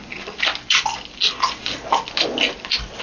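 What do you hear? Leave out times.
Close-up eating sounds.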